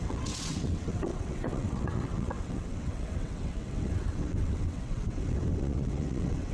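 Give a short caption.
Wind buffeting the microphone of a camera on a moving bicycle, with tyre rumble and small rattles and clicks as the bike rolls over paving slabs and cobbles.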